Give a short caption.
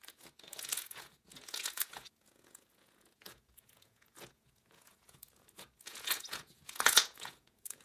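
Glossy slime packed with foam chip pieces being squeezed and pressed by hand, making bursts of wet crackling and bubble popping.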